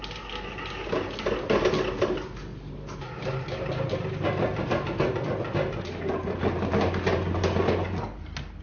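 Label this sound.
coil winding machine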